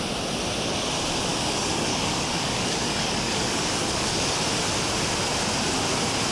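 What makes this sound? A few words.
waterfall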